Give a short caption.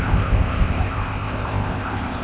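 Road traffic on a wide multi-lane city street.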